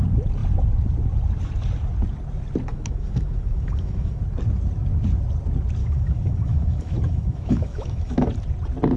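Wind buffeting the microphone as a steady low rumble, with water lapping against a kayak hull and scattered small knocks, which come thicker near the end.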